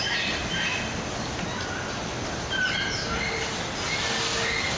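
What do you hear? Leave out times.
Rainforest ambience.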